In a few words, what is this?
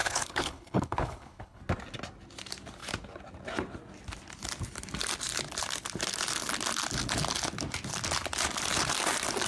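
card pack wrapper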